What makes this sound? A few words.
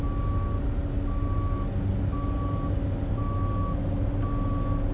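backup alarm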